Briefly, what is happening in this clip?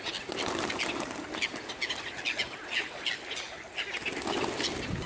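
Mallard ducks quacking among a mixed flock of birds calling and flapping as they crowd in for food.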